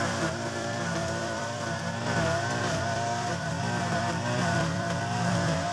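Mitsubishi backpack brush cutter's engine running steadily at cutting speed, its spinning nylon trimmer line cutting grass; the engine pitch dips and recovers slightly as the line swings through the grass.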